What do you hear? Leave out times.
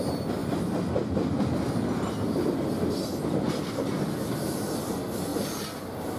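Union Pacific double-stack intermodal train's well cars rolling past: a steady rumble and clatter of wheels on rail, with a few faint high wheel squeals.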